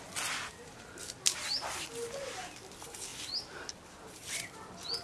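A bird repeating a short rising chirp about every second and a half, over the crackle and rustle of dry onion skins and stems being peeled and trimmed by hand with a curved blade, with a sharp click about one and a half seconds in.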